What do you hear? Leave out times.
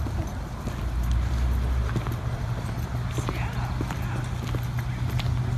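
Footsteps on pavement and a concrete driveway: irregular hard taps over a steady low hum.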